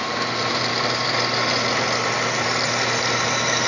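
Milling machine spindle running steadily with a drill chuck, spot-drilling bolt holes in a metal hub-adapter plate.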